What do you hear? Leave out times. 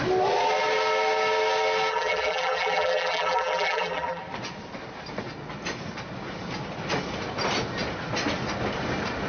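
Steam locomotive on the move, its running noise a dense fast clatter.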